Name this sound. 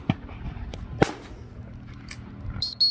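shotgun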